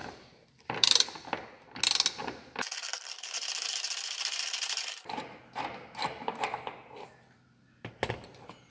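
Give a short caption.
Socket ratchet wrench loosening a bolt.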